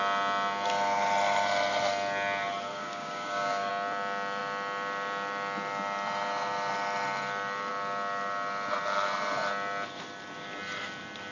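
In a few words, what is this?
hair clippers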